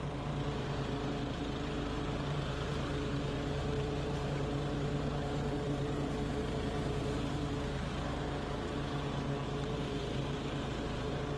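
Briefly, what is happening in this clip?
Walk-behind lawn mower's small engine running steadily while mowing grass.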